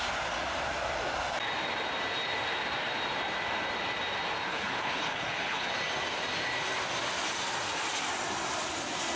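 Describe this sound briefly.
Jet aircraft engines running steadily.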